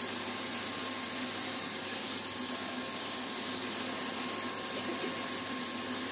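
Bosch PFS 5000 E paint sprayer running steadily while spraying paint. Its turbine blows air down the hose to the spray gun, giving a constant hiss with a faint whine.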